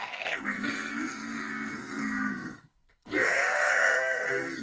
Sound effects > Human sounds and actions
Decided to do some more zombie sounds! Just remember to give me a credit and all is good.